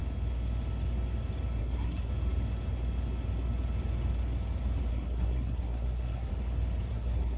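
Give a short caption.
Helicopter in flight: the steady, loud low drone of the rotor and engine, with faint steady higher whining tones above it.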